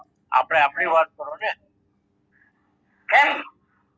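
Speech only: a person talking in a short phrase, then a pause of more than a second, then a brief word near the end.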